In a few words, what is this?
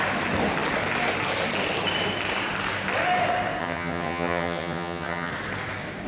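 table tennis ball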